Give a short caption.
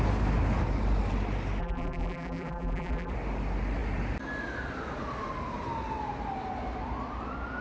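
Street traffic noise.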